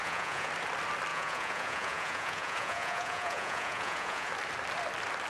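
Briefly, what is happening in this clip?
Audience applauding steadily.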